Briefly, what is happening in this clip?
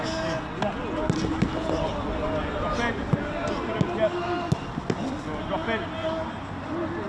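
Footballs being struck in a shooting drill.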